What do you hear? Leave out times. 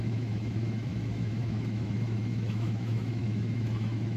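Airliner cabin noise while taxiing after landing: a steady low engine and air-system hum with a thin, steady high whine running through it.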